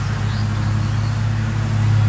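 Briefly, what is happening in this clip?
John Deere 915B zero-turn mower's 25 hp Kohler engine running steadily.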